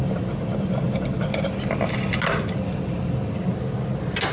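Knife sawing through a baked galette's crisp pastry crust with crackling crunches, ending in a sharp clink of the blade against the ceramic plate about two and a half seconds in; another clatter of utensil on plate comes near the end.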